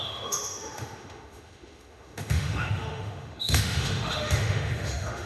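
Indoor volleyball play echoing in a gymnasium: thuds and knocks of the ball and of players moving on the hardwood floor, with short squeaks of sneakers and players' voices. There is a lull about halfway through, then the action picks up again.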